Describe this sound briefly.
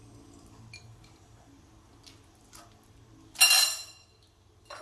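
Metal kitchenware being handled.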